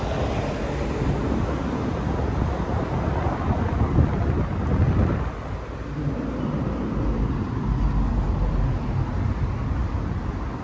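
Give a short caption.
Wind buffeting the microphone in an uneven low rumble, over the noise of passing street traffic.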